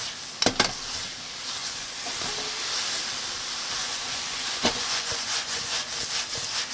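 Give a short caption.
Thick fried tofu cubes and okra sizzling in a nonstick frying pan as they are stirred and tossed with a spatula, with a few sharp knocks of the spatula against the pan.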